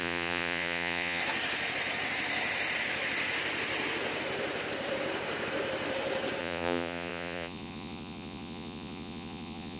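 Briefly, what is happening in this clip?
Diesel generator and the electric silage baler-wrapper it powers, running.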